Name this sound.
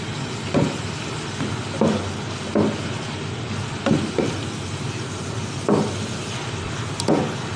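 frying pan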